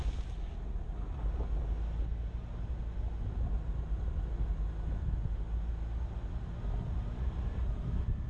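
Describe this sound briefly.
4x4 vehicle driving over a rough dirt and gravel track: a steady low rumble of engine and tyres, with wind buffeting the microphone.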